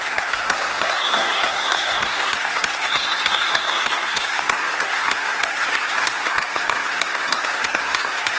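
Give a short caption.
Large audience applauding steadily in a hall, a dense continuous clatter of many hands clapping.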